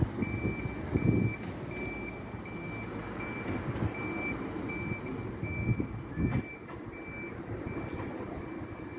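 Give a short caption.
Single-deck bus reversing off a stand with its reversing alarm beeping steadily and its diesel engine running.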